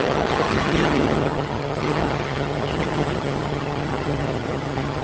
龍蝦洞, Hsiao Liouciou Island - Sound of the waves
Sound of the waves, Chicken sounds
Zoom H2n MS+XY
Liouciou Township, Pingtung County, Taiwan